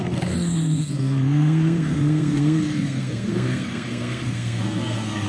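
Off-road buggy engine revving, its pitch rising and falling repeatedly as the driver works the throttle climbing out of a muddy ditch.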